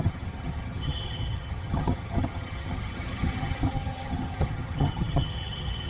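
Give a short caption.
Plastic interior trim cover being handled and pressed back into place on a car's rear side panel: scattered clicks and knocks of plastic on plastic.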